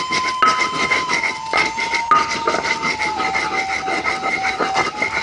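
Round grinding stone rubbed back and forth over a flat stone slab (batu lado), crushing ginger and garlic with salt into a paste: a gritty scraping in quick strokes with a few sharp stone-on-stone knocks. A thin steady whine runs underneath and slowly drops in pitch.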